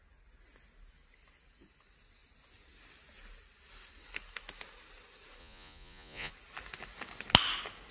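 Protective plastic film being peeled off a pen tablet's drawing surface: a faint hiss of the film lifting, with scattered crackles and ticks that grow busier, and one sharp click near the end.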